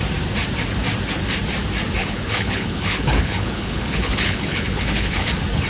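Pastel pencil scratching faintly on pastel paper in short, quick strokes, a few each second.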